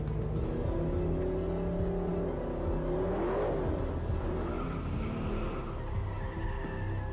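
Racing car engines running hard with tyre squeal. The engine note swells and falls in pitch, loudest a little under halfway, and a high squeal comes in over the second half.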